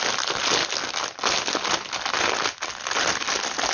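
Packaging crinkling and rustling in irregular bursts as it is handled, while the contents of an embroidery kit are taken out.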